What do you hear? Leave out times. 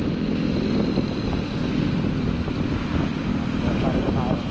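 Kymco Like 125 scooter underway, its single-cylinder engine humming steadily under wind rushing over the microphone and road noise.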